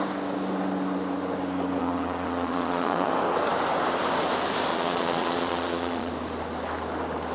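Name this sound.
surf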